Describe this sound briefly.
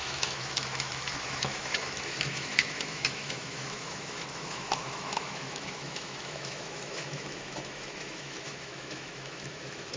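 TT-scale (1:120) model trains running on the track: a steady clatter of small wheels with many little clicks, over a steady low hum.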